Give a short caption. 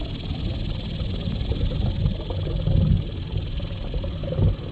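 Muffled, steady underwater rumble of water moving past a submerged GoPro's waterproof housing.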